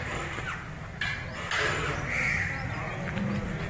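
A bird calling once about midway, with two sharp knocks a little before it, over a low steady hum.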